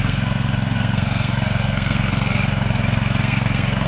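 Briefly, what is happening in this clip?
STIHL MH700 petrol rotary tiller running steadily as its tines dig into the soil.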